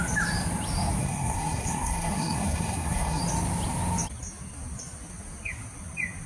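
Outdoor ambience of a steady high insect drone, with short chirping calls scattered throughout and a low rumble underneath. About three and a half seconds in, the background drops abruptly quieter, and a couple of chirps follow near the end.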